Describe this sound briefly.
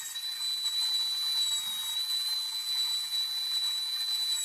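Trim router serving as the spindle of a CNC router, running with a steady high-pitched whine over a hiss.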